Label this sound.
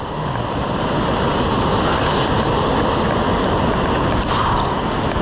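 river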